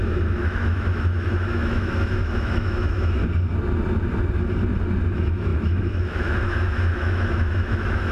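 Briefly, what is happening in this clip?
Steady, loud drone of a vehicle under way: a low engine rumble with wind rushing past.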